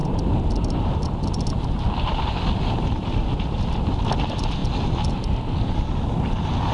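Steady wind buffeting the microphone of a camera riding on a bicycle down a snowy track, with the bike's small rattles and clicks over it.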